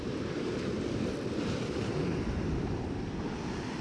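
Wind buffeting the microphone, a steady low rumble, over the wash of surf breaking against the rocks.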